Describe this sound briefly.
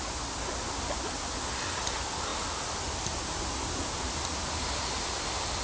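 Steady outdoor background noise: a low rumble and an even hiss.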